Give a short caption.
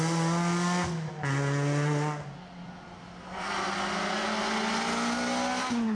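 Peugeot 206 rally car's engine revving hard, its pitch climbing through each gear and dropping on gear changes and lifts for corners. Several passes are cut one after another, so the sound breaks off and restarts a few times.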